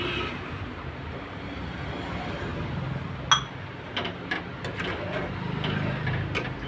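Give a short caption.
Metal ladle clinking and scraping against an aluminium pressure cooker pot as rice, vegetables and gravy are stirred, with scattered sharp knocks over a steady low hum.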